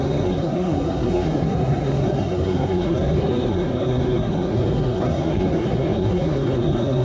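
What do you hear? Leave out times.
Airliner cabin noise during the climb after takeoff: the engines and airflow make a steady drone with several constant humming tones.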